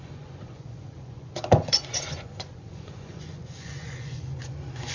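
Hands working at a craft table: a single sharp knock about one and a half seconds in, then light clicks and rustling as a fabric strip is smoothed down onto a book cover, over a faint steady hum.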